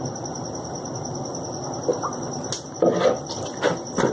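Hands kneading soft paratha dough in a plastic bowl: a few soft thumps and squishes, the loudest about three seconds in, over a steady high-pitched trill.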